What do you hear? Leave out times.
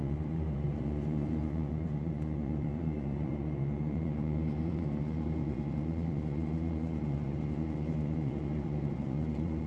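Steady cabin noise of a Boeing 737-800 in flight, heard inside the cabin from a window seat over the wing: a constant low drone and rush from its CFM56-7B engines and the airflow, with a few steady hum tones in it.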